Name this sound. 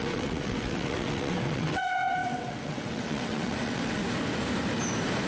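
freight train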